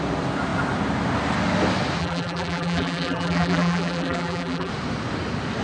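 Steady road-traffic noise with a low engine hum running throughout.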